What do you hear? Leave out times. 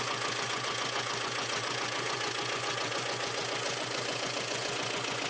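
Cutaway Ford Model A four-cylinder flathead engine running steadily with an even, rapid firing beat.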